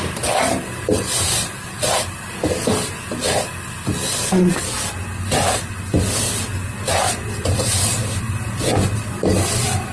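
Black spatula scraping through semolina being roasted in oil in an aluminium kadai on low heat, with short scraping strokes about one or two a second.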